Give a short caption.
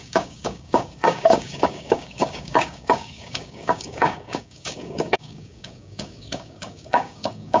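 Wooden pestle pounding chilies and garlic in a wooden mortar.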